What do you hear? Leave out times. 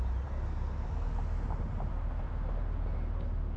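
Car on the move.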